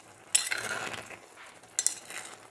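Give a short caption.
A steel spoon stirring a thick leaf curry in a stone cooking pot (kalchatti): it scrapes and clinks against the stone bottom and sides in several separate strokes.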